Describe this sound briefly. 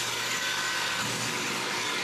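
Jobsite table saw running and ripping a thin strip off a wooden board.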